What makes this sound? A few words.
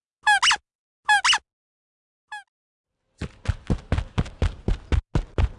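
squeak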